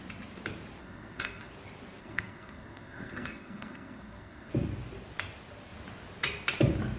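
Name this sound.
head gasket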